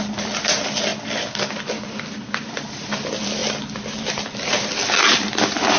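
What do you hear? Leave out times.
Plastic shrink-wrap being peeled off a vinyl record's gatefold sleeve.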